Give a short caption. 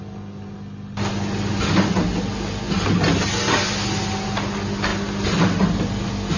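Vertical form-fill-seal coffee bean packing machine with a four-head linear weigher running.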